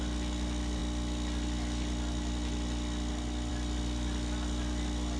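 Solder smoke absorber fan running with a steady hum.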